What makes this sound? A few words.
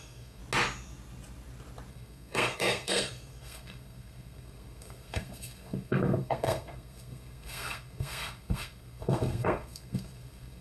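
pliers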